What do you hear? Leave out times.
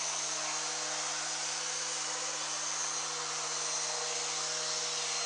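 Corded electric palm sander running steadily, its pad pressed against a wall to sand down dried wall putty.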